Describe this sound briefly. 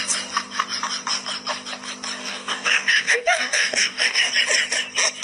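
Kitten chewing and biting on a plastic drinking straw.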